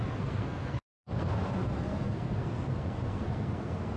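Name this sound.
river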